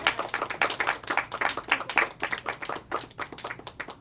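Audience applauding with dense, irregular clapping that thins out and stops near the end.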